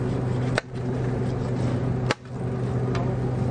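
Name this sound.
street ambience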